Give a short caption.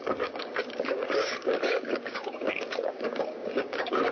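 Close-miked chewing of boiled octopus tentacle: continuous wet, sticky mouth sounds with many small clicks.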